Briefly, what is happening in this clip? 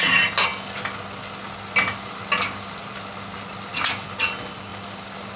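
A spoon stirring sautéed fern greens in a stainless steel pot, with short scrapes and clinks of metal on the pot at irregular intervals.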